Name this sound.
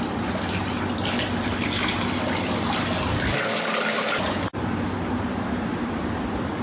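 pouring liquid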